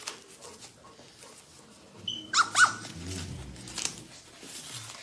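A puppy gives two quick, high-pitched yelps in a row, about two and a half seconds in, over light rustling of newspaper underfoot.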